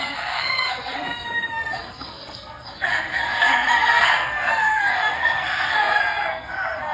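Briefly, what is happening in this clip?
Gamefowl roosters crowing one after another, the crows often overlapping, with some clucking.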